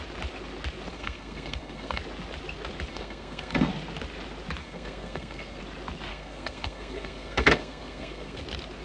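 Steady hiss and faint crackle of an early-1930s optical film soundtrack, broken by a soft knock about four seconds in and a sharper one just before eight seconds.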